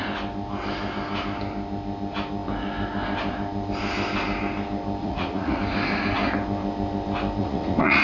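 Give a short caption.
A steady low hum runs throughout.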